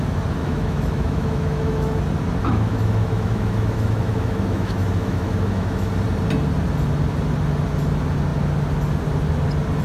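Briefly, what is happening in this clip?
Diesel engine of an SDLG E6138F crawler excavator running steadily at low revs, its pitch shifting slightly. A few faint metallic clinks sound over it.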